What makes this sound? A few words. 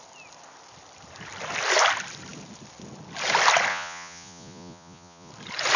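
waves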